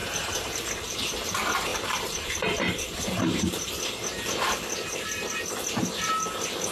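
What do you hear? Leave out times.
Insects chirping in a steady, fast-pulsing high trill, with scattered sharp clicks and crackles.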